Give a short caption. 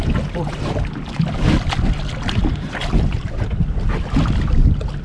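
Wind buffeting the microphone on an open boat at sea, with water slapping and splashing against the hull.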